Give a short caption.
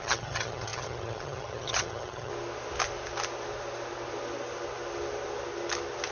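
Plastic clicks and taps of a GAN 3×3 speedcube being turned by hand, scattered irregularly.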